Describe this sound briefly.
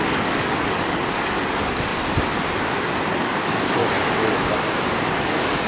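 Steady rush of ocean surf washing over the water below, mixed with wind.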